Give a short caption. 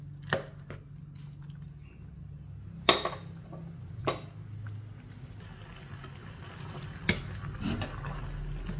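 Metal ladle stirring sliced flowers and vegetables in broth in a metal soup pot, knocking sharply against the pot now and then.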